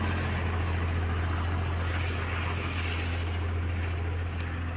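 A motor vehicle's engine running steadily at idle, a constant low hum under an even hiss.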